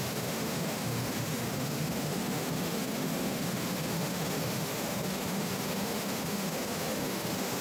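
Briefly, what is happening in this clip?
Waterfall pouring and splashing down onto rock and into its pool.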